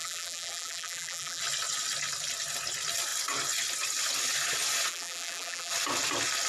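Chopped tomatoes and onions sizzling steadily in hot mustard oil in a kadai as they are stirred with a spatula. The spatula clicks against the pan about three seconds in and twice near the end.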